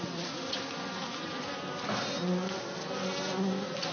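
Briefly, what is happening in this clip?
Honey bees of a wild colony buzzing at their nest entrance: a faint, steady hum of many wings, wavering in pitch, with louder buzzes now and then.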